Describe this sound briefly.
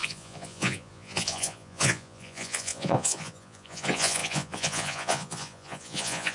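Slime being squeezed and pressed by hand, giving irregular wet clicks, pops and squishes.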